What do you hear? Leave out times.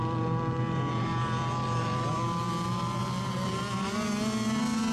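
Radio-controlled racing boats running at speed on the water, a steady engine drone whose pitch shifts up and down as the boats turn and pass.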